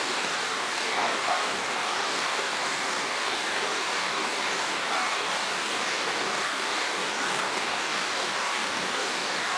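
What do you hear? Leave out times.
Mountain stream running over rocks: a steady rushing of water.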